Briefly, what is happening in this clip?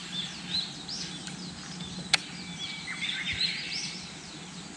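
Japanese bush warblers (uguisu) singing, several held whistled notes each breaking into a quick higher warble, among rapid runs of repeated high chirps.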